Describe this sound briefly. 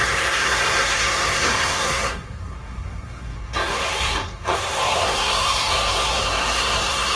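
Small electric motor and plastic gears of a 1988 New Bright toy fire truck's ladder mechanism, whirring steadily as the aerial ladder moves.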